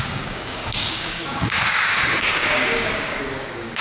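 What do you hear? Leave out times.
Volleyball being struck and bounced on a gym floor: a series of sharp slaps, about six, each ringing on in the hall's echo.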